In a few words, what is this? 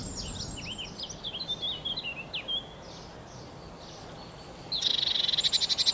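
bird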